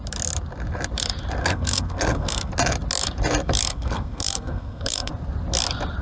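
Hand ratchet clicking in short, irregular strokes, two or three sharp clicks a second, as a screw is worked into the steering wheel frame.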